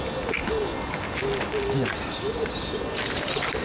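A pigeon cooing, a string of short low coos repeating about every half second, with a few short scuffs of shoes on a gritty paved surface.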